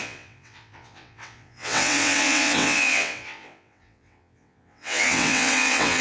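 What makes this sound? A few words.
power drill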